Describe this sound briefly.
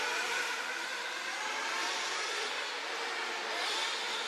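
Several radio-controlled off-road race cars running on the track, their high-pitched motors overlapping and rising and falling in pitch as they accelerate and brake.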